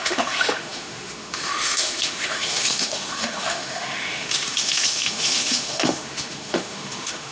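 Water splashing and dripping as a wet, soapy baby monkey is washed and rinsed by hand, with many small scattered splashes and drips.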